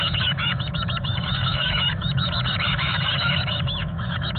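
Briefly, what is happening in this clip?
Chickadee nestlings begging to be fed as a parent arrives, a dense run of rapid, high-pitched chirps with a low rumble underneath.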